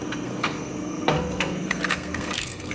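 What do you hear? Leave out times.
Industrial twin-shaft shredder running with a steady hum and whine and a few scattered knocks.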